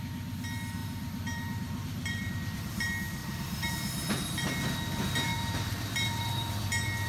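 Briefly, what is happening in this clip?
Union Pacific diesel locomotives approaching and passing at the head of a stack train, a steady low engine rumble that slowly grows louder.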